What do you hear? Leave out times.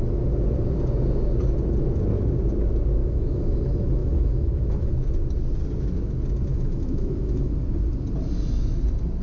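A car driving along a road.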